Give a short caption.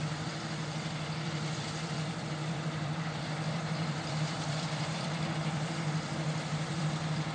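Claas Lexion 460 combine harvester cutting and threshing wheat: a steady engine hum with a constant low drone and machinery noise, growing gradually louder as the combine comes closer.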